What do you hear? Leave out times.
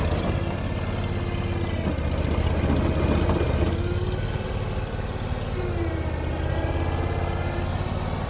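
Ramrod 1350 mini skid steer's 35 hp gas engine running, its pitch rising and dipping as the tracked loader drives and raises its bucket.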